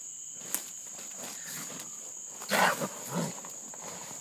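Crickets chirring steadily and high-pitched. About two and a half seconds in comes a short, harsh snarl from a pinned raccoon, followed by a couple of fainter ones.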